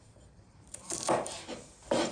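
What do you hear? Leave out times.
Kitchen knife chopping green onion root ends on a wooden cutting board: about five separate sharp strikes.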